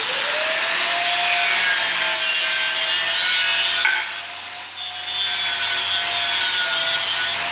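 Handheld angle grinder switched on, its motor whine spinning up within a fraction of a second, then running against a stainless steel railing pipe with a harsh grinding hiss. The level drops for about a second midway, then the grinding picks up again.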